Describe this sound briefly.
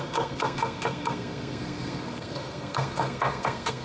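Cleaver chopping on a wooden cutting board.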